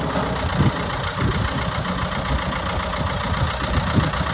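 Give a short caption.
Ford 6610 tractor's four-cylinder diesel engine running, with its engine speed rising and holding steady a few times while the front loader is worked and the tractor drives off.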